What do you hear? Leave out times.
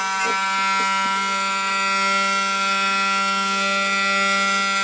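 Trompette string of an Altarwind 'Madeline' hurdy-gurdy, bowed by the cranked wheel as a steady drone.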